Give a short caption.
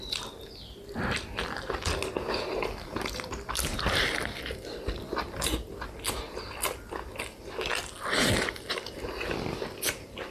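Close-miked chewing and biting of a fried-fish sandwich: wet mouth clicks and soft crunches, irregular and continuous.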